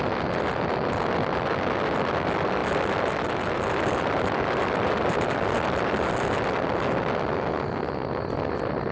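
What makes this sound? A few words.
wind noise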